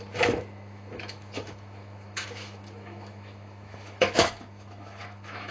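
Scattered metallic clinks and knocks from steel tool parts and sheet steel being handled, as a hydraulic punch-and-dimple die set is taken off a freshly dimpled hole. The loudest is a pair of sharp knocks about four seconds in, over a steady low hum.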